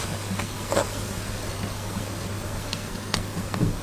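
A few faint, short clicks and ticks of a spatula and a plastic tub of Stone Fix being handled as the paste is scooped out, over a steady low hum.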